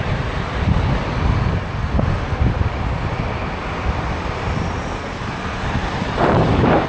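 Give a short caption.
Wind buffeting the microphone over low rumbling road noise while riding an electric bike.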